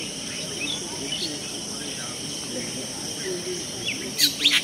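Steady high drone of insects with faint scattered bird chirps; near the end a bird starts a loud, quick run of repeated whistled calls.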